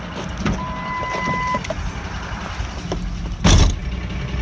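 Low rumble of a pickup truck running, with a short steady tone about a second in and one loud, brief thump about three and a half seconds in.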